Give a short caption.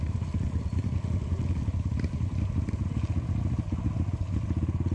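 Motorcycle engine running steadily with a dense, fluttering low rumble.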